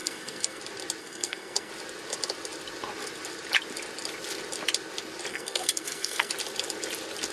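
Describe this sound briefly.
Food frying in a hot pan.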